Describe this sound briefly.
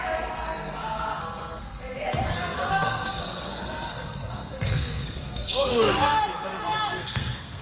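Basketball game on a hardwood court in a large echoing hall: the ball bouncing and players' voices calling out, with sharp knocks and short squeals scattered through.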